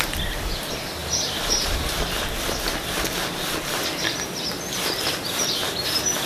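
Outdoor ambience with birds chirping now and then, and faint taps and scrapes of a kitchen knife scoring the tough skin around veal shanks against a wooden cutting board.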